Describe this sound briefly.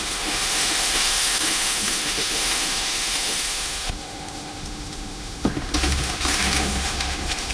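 Onions frying in oil in a cast-iron potjie over a wood fire, a steady soft sizzle, which is the sign that the pot is at the right heat for browning.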